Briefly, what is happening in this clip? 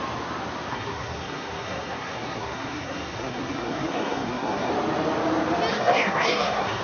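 Steady rushing noise of running water.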